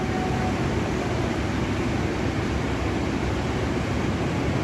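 Electric pedestal fans and a large drum fan running, a steady even whoosh of moving air.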